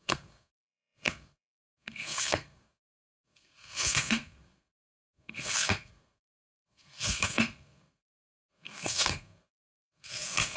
Sound effects > Objects / House appliances
Tripod Leg Unlock/Extend C
Extending and retracting a tripod. Recorded with a Zoom H2n, using only the mid microphone (single cardioid condenser)
camera, extend, lock, monopod, protract, retract, selfie, selfiestick, stick, tripod, unlock